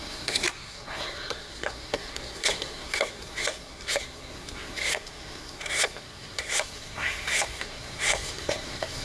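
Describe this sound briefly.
Small knife slicing garlic cloves on a wooden cutting board.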